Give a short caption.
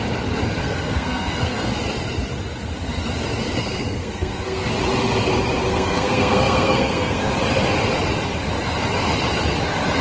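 JR East E217 series electric train moving along the platform: steady wheel-on-rail running noise, with a faint electric motor whine that climbs slowly in pitch as the train gathers speed.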